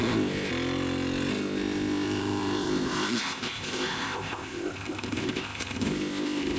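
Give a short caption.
Dirt bike engine being ridden hard on rough enduro trail, revving up and falling back again and again as the throttle is worked, with some rattle and clatter.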